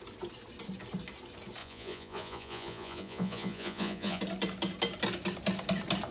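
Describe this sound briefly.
Wire whisk beating waffle batter in a glass bowl.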